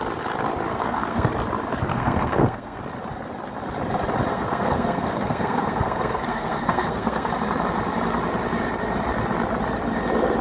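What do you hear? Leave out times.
Helicopter rotor and engine running loud and steady as the helicopter lifts off, hovers low and climbs away.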